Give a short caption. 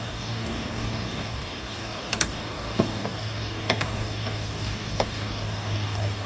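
Scattered sharp clicks and taps of hand tools and wire ends against the breakers and terminal screws of an electrical panel while wires are being connected.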